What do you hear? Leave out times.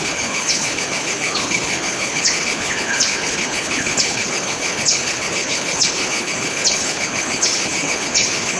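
Rainforest canopy ambience: a steady, high insect drone.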